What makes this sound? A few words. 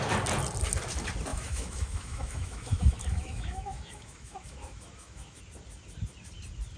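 watering can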